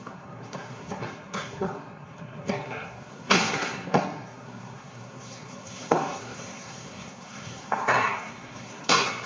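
Kitchenware being handled: pots, dishes and utensils knocked together in an irregular series of about a dozen clinks and knocks, the loudest about three, eight and nine seconds in.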